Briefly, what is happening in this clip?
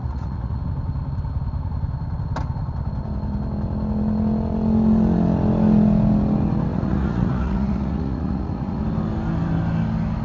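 Motorcycle engines idling in a stopped line of bikes.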